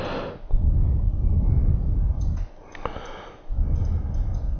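A man breathes out close to the microphone twice, at the start and about three seconds in. Between the breaths there is low rumbling handling noise, with faint clicks from working the computer mouse.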